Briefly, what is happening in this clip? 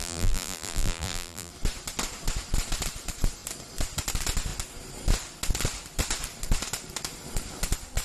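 Firecrackers going off in quick crackling runs of sharp bangs.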